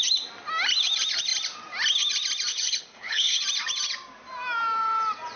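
Young monkey giving high-pitched squealing calls: four quick bursts of rising, wavering squeals, then a lower, falling trill near the end.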